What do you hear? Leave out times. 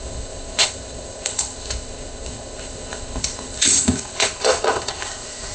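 Heavy-duty snips cutting off excess plastic pickleball-paddle edge guard: a few small clicks.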